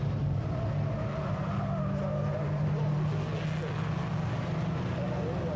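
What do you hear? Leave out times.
Engines of several racing vans running hard together, their pitch wavering up and down as they rev and lift off through the bends.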